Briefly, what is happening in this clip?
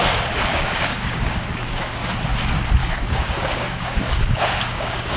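Wind buffeting the microphone on a sailboat under way, over water rushing and splashing along the hull in irregular surges.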